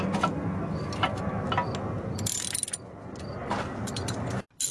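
Ratcheting wrench clicking in a few separate strokes as the 14 mm banjo bolt is backed out of a brake caliper, over a steady low hum; the sound cuts off abruptly near the end.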